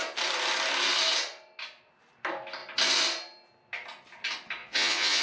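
Cordless impact wrench running in bursts while driving the winch mounting bolts: a long run of nearly two seconds, several short blips, then two more runs, the last near the end.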